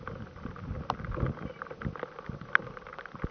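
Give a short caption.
Rain falling on a kayak and the lake: a steady hiss with many irregular sharp ticks of drops.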